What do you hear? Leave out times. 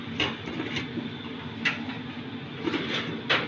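A metal ladle clinks and knocks against the rim and sides of an aluminium cooking pot while vegetables are stirred into the soup.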